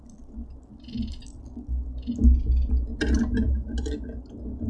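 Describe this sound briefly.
Knocks, thumps and a sharp click from a monkey clambering on a wooden bird-feeder frame.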